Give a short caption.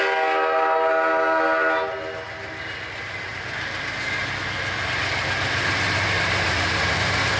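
Amtrak GE P42DC diesel locomotive's multi-chime air horn sounding a long blast, a short blast and a long blast.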